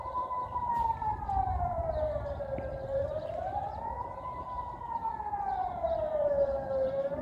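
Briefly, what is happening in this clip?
Outdoor civil-defence warning siren sounding a test alarm.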